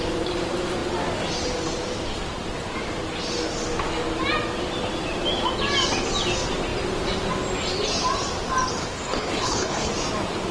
Serralves, Serralves Foundation-Porto, garden ambient
Serralves Foundation garden, porto, people talking, walking, birds, kids
Oporto, Portugal, 13 June 2011